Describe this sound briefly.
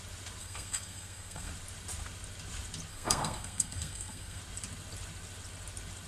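A beef croquette deep-frying in hot oil in a home electric deep fryer.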